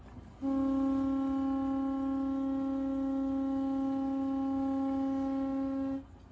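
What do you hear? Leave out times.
Vulcan 65-ton diesel switcher's horn, a single steady pitch, blowing the grade-crossing signal: two long blasts, a short one and a final long one.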